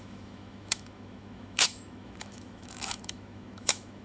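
Olympus Pen F half-frame film camera firing its shutter: sharp mechanical clicks, the loudest a little under two seconds in and another just before the end, with a smaller click about a second in and a softer rasp around three seconds.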